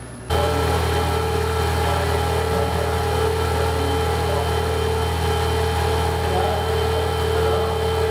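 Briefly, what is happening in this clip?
Steady mechanical hum of concrete mixing and pumping machinery running.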